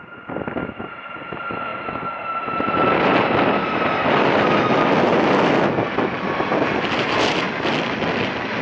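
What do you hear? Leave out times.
Boeing 737 MAX 8's CFM LEAP-1B jet engines at takeoff power as the airliner climbs out.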